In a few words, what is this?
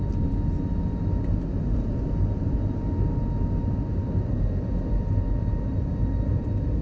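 jet engine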